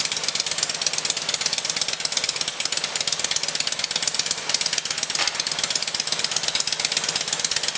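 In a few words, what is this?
motorcycle engine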